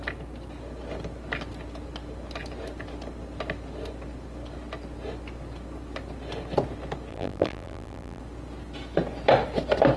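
Hot glue gun being worked, with scattered small clicks and taps from its trigger and from handling against the wooden soap mold. A few louder sharp knocks come near the end.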